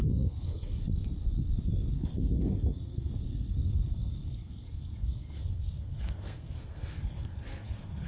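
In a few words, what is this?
wind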